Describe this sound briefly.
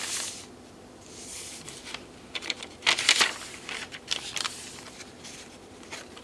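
Paper rustling and crinkling in irregular bursts as the paper pages, tags and inserts of a handmade junk journal are turned and handled, with a few light taps.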